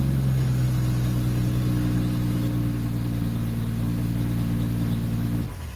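A GM Vortec 4200 inline-six idling steadily in a 1959 Volvo PV544, then switched off near the end and dying away quickly.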